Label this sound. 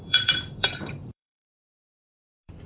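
cutlery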